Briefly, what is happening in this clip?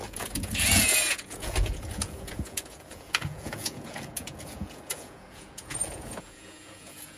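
Metal squealing and clanking as a truck cab is worked free.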